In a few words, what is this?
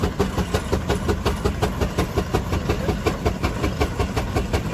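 steam engine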